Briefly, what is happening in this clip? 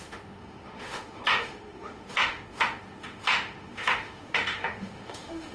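Knife chopping vegetables on a cutting board.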